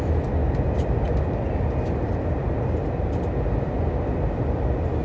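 Passenger train running through a tunnel, heard inside the carriage: a steady low rumble with a few faint light clicks.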